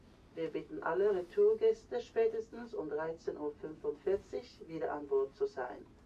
Asker, Norwegen - Ferry to Oslo - announcement on board
On the ferry from Kiel to Oslo. The sound of the arrival announcement on board in german and english language.
international sound scapes - topographic field recordings and social ambiences